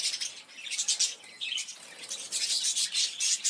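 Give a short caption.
A flock of budgerigars chattering, a dense run of rapid high chirps and warbles overlapping one another.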